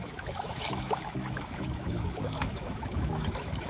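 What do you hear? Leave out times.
Wind rumbling on the microphone, with sea waves washing against the rocks.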